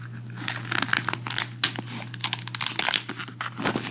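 Duct-tape wallet and pouch being handled: a string of crackles and sharp crinkling ticks as the taped surfaces are pulled and pressed, bunched most thickly about three seconds in.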